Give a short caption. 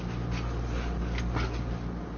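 Steady low hum of a busy workshop, with scattered faint clicks and taps from hand work on the engine.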